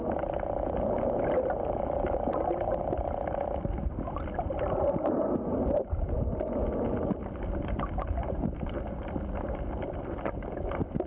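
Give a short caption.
Muffled underwater noise heard through a camera's waterproof housing.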